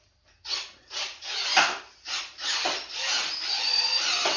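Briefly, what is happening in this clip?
Cordless drill driving the wheels of a homemade drill-powered wooden cart: a few short bursts on the trigger.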